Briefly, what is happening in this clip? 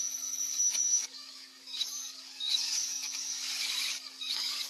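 Onboard sound of a 1/8-scale Redcat rock crawler with a brushless electric motor: the motor and drivetrain whine while the tyres scrabble and crunch over creek-bed gravel and rocks.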